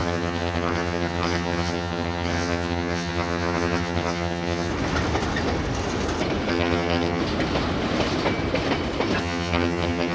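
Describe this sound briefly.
ALCO RSD16 and GR12 diesel locomotives passing close by with their engines running and a steady whine.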